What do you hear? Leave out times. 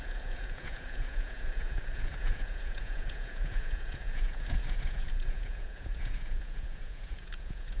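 Rad Runner Plus electric bike riding along a paved path: wind buffeting the microphone as a gusting low rumble, over a steady thin high whine.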